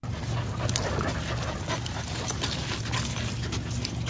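A dog panting close to the microphone, with scattered clicks and scuffs.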